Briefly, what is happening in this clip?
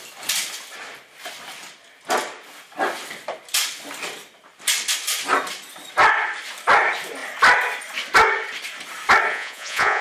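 German Shepherd barking at a decoy in protection training, held back on a leash.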